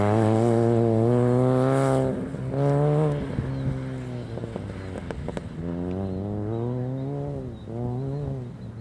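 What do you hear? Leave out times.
Mini Cooper's four-cylinder engine driven hard around a cone course, its note climbing and dropping in pitch again and again as the driver accelerates and lifts between the cones.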